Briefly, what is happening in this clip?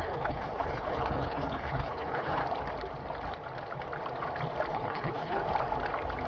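Water running steadily, a continuous rushing noise with no breaks.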